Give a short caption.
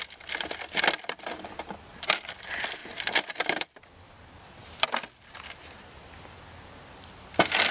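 Homemade soil sifter, a plastic container with a wire-mesh bottom, shaken in repeated short bursts, dirt and small stones rattling and pattering through the mesh onto the ground.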